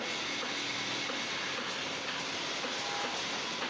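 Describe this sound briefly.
Hand-cranked wooden rotisserie spit turning over an open wood fire, with a steady rubbing, grinding noise and scattered crackles.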